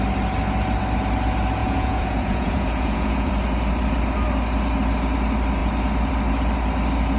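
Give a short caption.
Car wash machinery running with a steady low hum, heard from inside a car, with four short hisses of air spread through.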